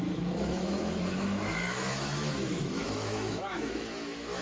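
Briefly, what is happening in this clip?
A motor vehicle engine revving loudly, its pitch rising and falling several times.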